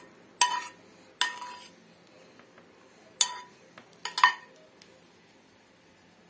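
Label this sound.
spoon on pot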